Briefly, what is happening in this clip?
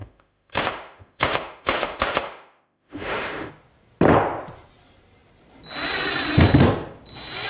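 Workshop assembly sounds: a run of sharp wooden knocks from a mallet tapping glued plywood parts together.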